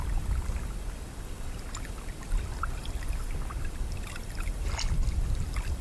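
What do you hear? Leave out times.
Gentle ocean surf washing onto a beach over a low steady rumble.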